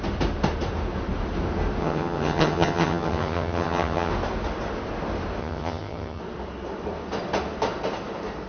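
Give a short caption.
Battery-operated toy train running around its plastic track, its wheels clicking and rattling over the rails.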